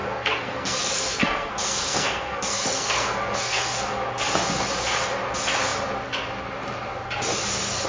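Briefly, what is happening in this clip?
Paint spray gun spraying primer onto cabinet doors in short passes.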